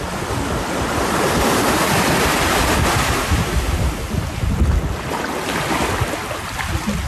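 Small waves washing onto a sandy beach, one surge swelling and fading about midway, with wind buffeting the microphone.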